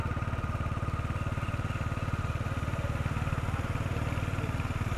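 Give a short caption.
Engine running steadily at an even speed, its low rumble pulsing fast and regularly.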